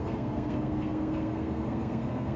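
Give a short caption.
Sanriku Railway diesel railcar's engine idling.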